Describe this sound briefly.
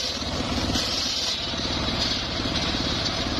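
Homemade engine-driven circular saw bench ripping teak boards: a steady engine hum under the high whine of the blade in the wood. The whine breaks off briefly several times as one pass ends and the next board is fed.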